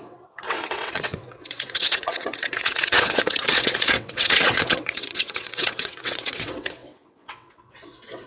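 Foil wrapper of a Panini Prizm football card pack crinkling and tearing as it is ripped open, a dense run of crackles, followed by a few light clicks as the cards are handled.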